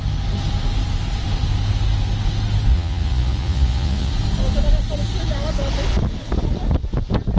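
A car's engine and tyre rumble, heard from inside the vehicle as it drives a mountain road. About a second before the end the steady rumble gives way to uneven wind buffeting on the microphone.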